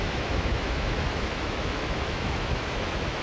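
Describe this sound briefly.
Rough surf breaking and washing in a steady rush of noise.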